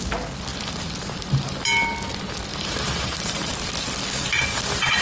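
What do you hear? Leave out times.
Hanwoo beef tenderloin steak sizzling loudly in a hot cast-iron pan as it is turned with tongs.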